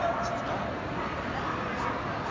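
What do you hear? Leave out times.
A dog whining and yipping in a few short, high calls.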